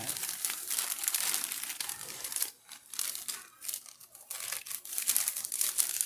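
Clear plastic bag crinkling in irregular bursts as hands handle it and pull out rubber battery-terminal caps, with a few short pauses midway.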